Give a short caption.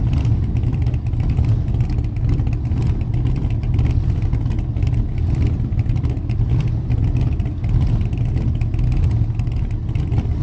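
An engine running steadily with a deep, even drone.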